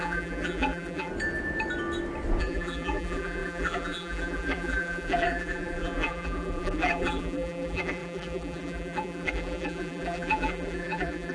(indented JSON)
{
  "title": "Rue Jean Jaurès, Saint-Nazaire, France - Chimes in a small garden",
  "date": "2021-02-20 13:10:00",
  "description": "The wind and the chimes in a small garden in the city. ZoomH4 recording",
  "latitude": "47.28",
  "longitude": "-2.21",
  "altitude": "12",
  "timezone": "Europe/Paris"
}